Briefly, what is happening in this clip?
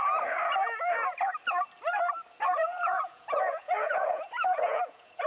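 A pack of rabbit hounds baying and yelping as they run a rabbit's track, with several voices overlapping in a steady string of calls.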